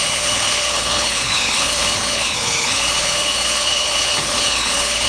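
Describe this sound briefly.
Cordless drill boring into a handle block clamped in a bench vise. It runs in several long bursts, each spinning up with a rising whine, holding steady and winding down.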